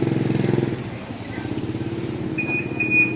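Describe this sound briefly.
A Toyota Camry 2.0's four-cylinder engine idling steadily after a remote start from the smart key.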